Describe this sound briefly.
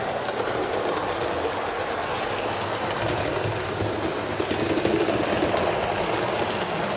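HO-scale Fleischmann class 39 model steam locomotive and its train of coaches running along the layout track: a steady rolling noise with clicking of wheels over the rail joints.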